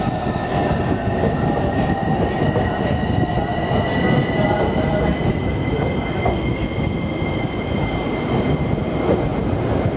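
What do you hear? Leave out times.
A JR East E233-series and E231-series mixed commuter train running along the platform as it slows to stop, with a steady rumble and wheel clatter.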